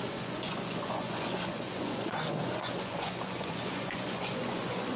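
A person chewing fried rice close to a clip-on microphone: faint, irregular mouth clicks and smacks.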